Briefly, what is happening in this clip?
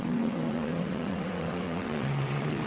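Motor vehicle engine running steadily while under way, with road noise.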